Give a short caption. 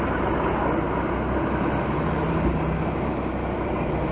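Off-road vehicle engine running steadily.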